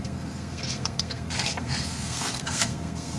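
A paper page of a picture book being turned by hand: a short papery rustle with a few light clicks, starting about half a second in and lasting about two seconds.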